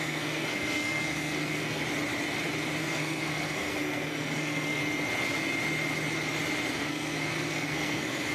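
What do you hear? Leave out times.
Truck-mounted borewell drilling rig running while it drills: loud, continuous engine and machinery noise.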